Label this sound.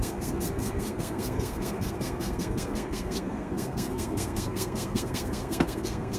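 razor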